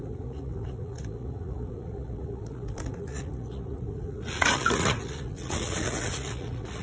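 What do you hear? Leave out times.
Paper towel rustling and scraping over wet watercolour paper in two short loud bursts.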